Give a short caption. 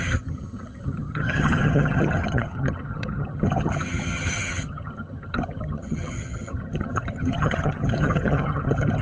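Scuba diver breathing through a regulator underwater.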